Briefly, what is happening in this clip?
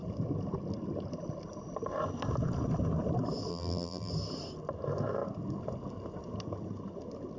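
Scuba regulator breathing underwater: a hiss on each inhale.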